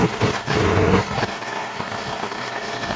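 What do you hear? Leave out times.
The small engine of a Burro truck-mounted walkie forklift running steadily, its pitch rising and falling slightly a few times as the machine is worked.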